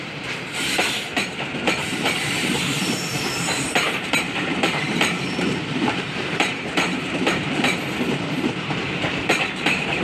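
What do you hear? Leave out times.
Oncoming Class 50 diesel locomotive 50035 passing close by on the adjacent track, heard from an open window of a moving train.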